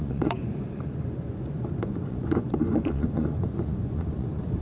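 A few small, scattered clicks and taps from multimeter test probes and leads being handled and pushed onto the pins of a sensor connector, over a low steady background hum.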